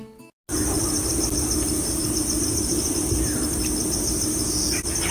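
Brief silence, then faint steady chirping of insects such as crickets in a rapid, even pulse, over a low steady hum.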